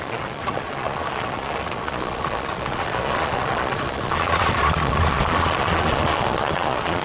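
Skis carving over packed snow with a continuous scraping hiss, mixed with wind rumbling on the helmet-mounted camera's microphone. It grows louder and rougher about four seconds in.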